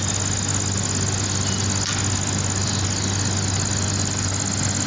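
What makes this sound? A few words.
insects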